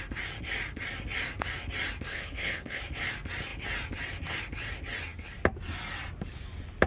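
Hand pump inflating an inflatable stand-up paddleboard through its hose: a rhythmic hiss of air with each stroke, about three strokes a second. After about five seconds the strokes turn less regular, with a few sharp clicks.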